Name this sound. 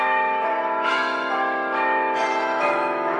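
bell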